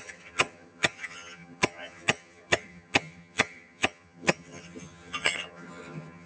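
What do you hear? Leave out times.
Lump hammer striking a bolster chisel on a concrete block to cut it in two.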